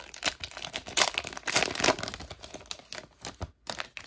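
Foil wrapper of a SkyBox basketball card pack being torn open and crinkled in the hands: a dense crackle, strongest about one to two seconds in, thinning to a few sharp crinkles near the end.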